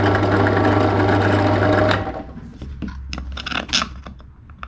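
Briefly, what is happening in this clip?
Woodworking.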